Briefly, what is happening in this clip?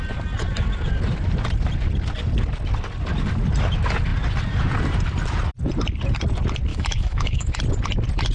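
Carriage horse's hooves clip-clopping on the road as it pulls a carriage, over a steady low rumble.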